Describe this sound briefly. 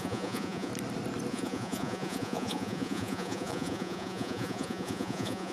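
Steady low background hum.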